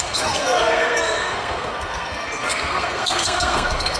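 Basketball game sound in a gym: the ball dribbled on the hardwood court under faint crowd and bench voices, with a few sharp taps about three and a half seconds in.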